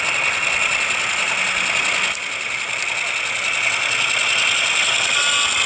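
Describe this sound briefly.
DCC sound-fitted model Class 35 Hymek diesel locomotive running past, its decoder's engine sound coming from a small onboard speaker together with the running of its wheels on the track.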